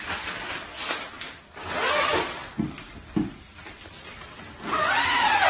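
Zipper on the fabric cover of a Manatee portable clothes dryer being zipped closed in several rasping pulls, the longest near the end, with a couple of soft knocks from handling the cover.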